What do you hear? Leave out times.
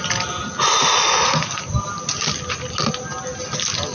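Footsteps on dry leaf litter, a scatter of small scuffs and clicks.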